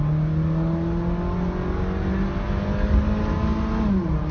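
Tuned Honda City's engine, with a performance camshaft and AZC exhaust, accelerating at full throttle and heard from inside the cabin. The engine note climbs steadily as the revs rise toward about 7,000 rpm, then drops in pitch about four seconds in as the gearbox shifts up.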